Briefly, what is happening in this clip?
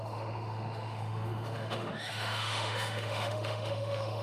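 Diesel engines of a Sonalika tractor and a JCB 3DX backhoe loader running with a steady low hum while the backhoe works its arm over the loaded trailer.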